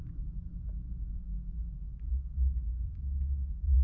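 Low steady rumble inside a stationary car's cabin, with a few faint light ticks.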